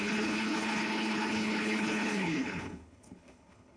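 Electric kitchen mixer-grinder running at speed, grinding dry coriander-leaf powder. It is switched off about two and a half seconds in, and the motor pitch falls as it spins down.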